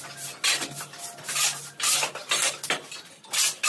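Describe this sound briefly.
A long-handled metal tool scraping dirt and debris along a concrete floor in repeated strokes.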